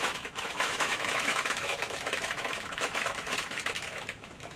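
Clear plastic packaging rustling and crinkling as a wrapped packet is handled and opened by hand, a dense run of small crackles that dies away near the end.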